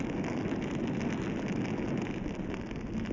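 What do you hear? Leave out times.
Soundtrack effect of a blaze or explosion.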